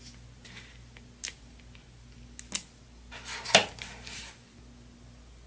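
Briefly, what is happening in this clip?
Small neodymium magnet balls clicking and snapping against each other as they are fitted by hand. The clicks are sharp and irregular.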